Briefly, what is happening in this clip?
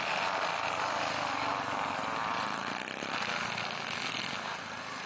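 Several vintage motocross bikes running together on a dirt track, their engines revving up and down in overlapping rising and falling glides as riders accelerate and shift.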